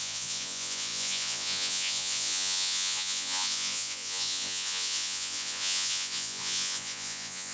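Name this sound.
frying food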